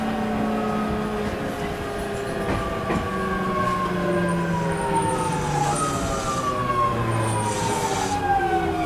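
JR 209 series 3000 motor car's GTO-thyristor VVVF inverter and traction motors whining in several tones that slide steadily downward, with a low hum dropping in steps, as the train slows on its arrival into a station.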